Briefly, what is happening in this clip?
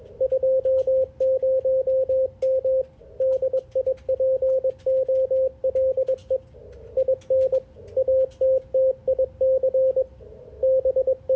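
Morse code (CW) from an Icom IC-746PRO HF transceiver: a single steady tone of about 550 Hz keyed on and off in dits and dahs, sent by hand at a conversational pace with short pauses between characters and words. A low band hiss and faint static clicks sit under the tone.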